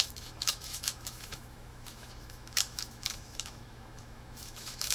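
Scissors snipping open a plastic baseball-card pack wrapper: a scattering of short, sharp snips and crinkles.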